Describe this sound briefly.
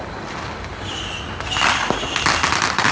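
Fireworks going off in the sky.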